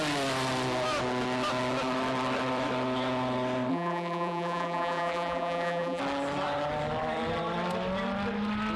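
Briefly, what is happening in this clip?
Pulse-jet engine of a fast radio-controlled model jet, a loud, continuous buzzing drone rich in overtones. Its pitch drops sharply each time the plane flies past.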